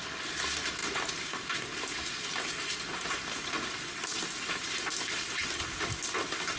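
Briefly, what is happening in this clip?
Large, scattered raindrops of a sudden thundershower striking hard surfaces as separate sharp ticks and taps.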